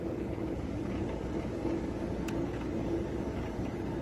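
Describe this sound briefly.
Vintage wood-grain window air conditioner running on cool, slow to blow cold: a steady hum and rush of fan air.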